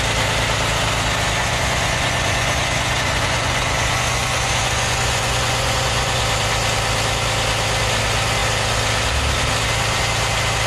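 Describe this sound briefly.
Heli 5000 lb pneumatic-tyre forklift's engine running steadily as it drives out of a box truck.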